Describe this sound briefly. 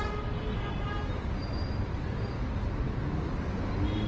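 Street traffic: car engines running and passing in a steady rumble.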